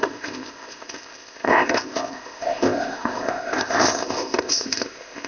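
Long wooden paddle stirring thick red pepper paste in a large cauldron over a wood fire: faint scattered knocks, scrapes and crackles, with a cluster of knocks about one and a half seconds in.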